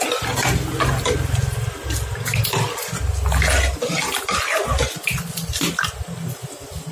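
Metal ladle stirring rice in a pot of boiling water: water swishing and bubbling, with a few sharp clinks of the ladle against the metal pot.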